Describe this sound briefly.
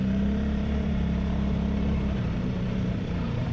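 Off-road vehicle engine running under way on a dirt track, heard from inside the vehicle, its note rising and falling with the throttle.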